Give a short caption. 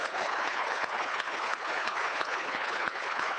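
Audience applauding in a concert hall.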